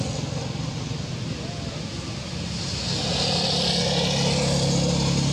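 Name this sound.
vehicle engine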